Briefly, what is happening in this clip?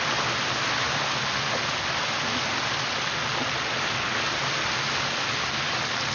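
Mini blue crabs deep-frying in a large vat of hot oil: a loud, steady sizzle, with an occasional click.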